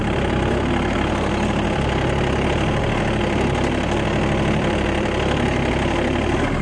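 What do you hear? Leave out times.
John Deere mini tractor's diesel engine running steadily as it pulls a cultivator between rows of banana plants.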